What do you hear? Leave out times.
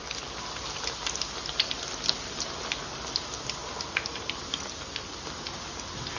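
Rings of bur dough deep-frying in hot oil.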